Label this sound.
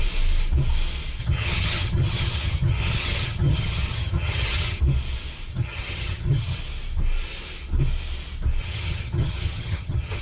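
air pump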